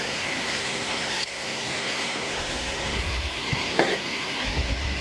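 Steady hiss of heavy rain falling on the river and on a rain jacket, with low rumbles of wind on the microphone now and then and a couple of light knocks.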